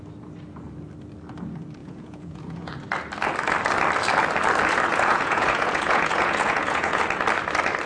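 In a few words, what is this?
applause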